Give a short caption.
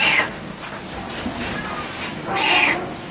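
Domestic cat meowing repeatedly.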